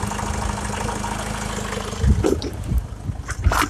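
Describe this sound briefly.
Honda CR-V's 2.2-litre i-DTEC four-cylinder turbo-diesel idling steadily, heard from the open engine bay.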